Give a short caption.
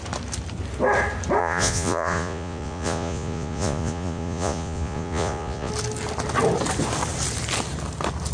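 Dogs barking in short single barks.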